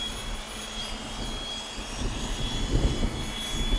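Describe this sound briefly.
Electric RC helicopter's motor and rotor whining steadily high-pitched in flight, with faint pitch glides as it moves about.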